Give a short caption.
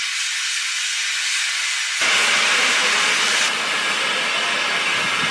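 Steam locomotive Tornado (60163) hissing steadily as steam blows from its cylinder drain cocks.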